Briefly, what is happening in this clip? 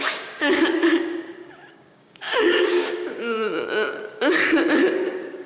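A woman crying: about four loud bouts of sobs without words, each starting with a sharp gasping breath.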